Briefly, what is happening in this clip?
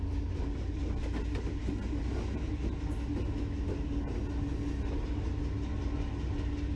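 Diesel locomotive running steadily down the line: a continuous heavy rumble with a steady engine hum, and the wheels clicking now and then over the rail.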